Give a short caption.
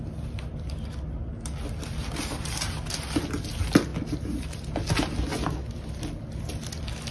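Paper and plastic wrapping rustling and crinkling as a handbag's shoulder strap is handled and unwrapped, with scattered small clicks of the strap's metal clasp being fitted.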